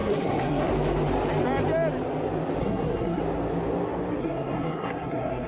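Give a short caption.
A field of NASCAR stock cars' V8 engines running at speed around the track, a dense steady roar.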